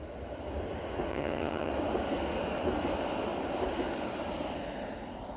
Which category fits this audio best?
Soundscapes > Urban